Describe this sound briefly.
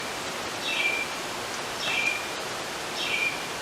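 A bird calling faintly.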